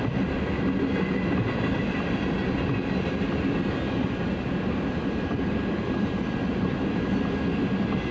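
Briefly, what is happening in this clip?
Covered hopper cars of a grain train rolling past, a steady loud rumble of steel wheels on rail.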